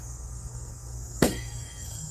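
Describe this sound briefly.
Thrown knives striking a tree.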